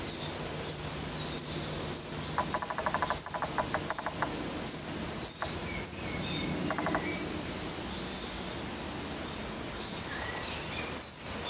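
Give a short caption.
Eurasian wren nestlings begging to be fed.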